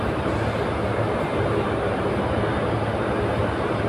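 Steady low background hum and hiss, unchanging throughout, with no distinct events.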